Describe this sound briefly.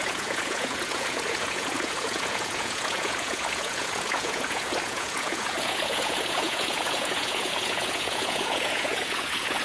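Shallow stream running steadily over stones.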